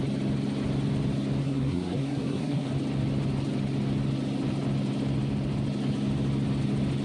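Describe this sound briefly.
Helicopter in flight heard from inside the cabin: a loud, steady low drone from the engine and rotor.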